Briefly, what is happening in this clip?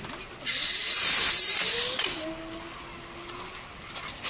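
Scattered clicks, knocks and rattles of parts being handled.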